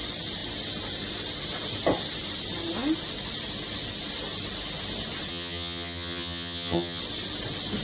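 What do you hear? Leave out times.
Steady hiss of steam from pots cooking on the stove, with a few brief faint clicks and squeaks scattered through it.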